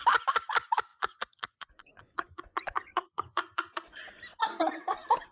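Two people laughing hard together in quick, breathy bursts, with higher-pitched, drawn-out laughs near the end.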